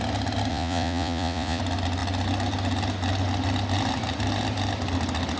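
Square-body Chevrolet pulling truck's engine idling steadily while hooked to the sled, a constant low drone with no revving.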